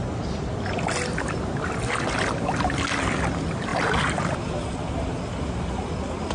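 Splashing footsteps of a person wading in sandals through a shallow river, about four splashes in a row, preceded by a single sharp click just at the start.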